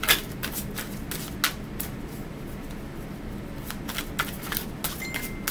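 Tarot deck being shuffled by hand: a run of quick, crisp card flicks and taps, thinning out in the middle and picking up again near the end.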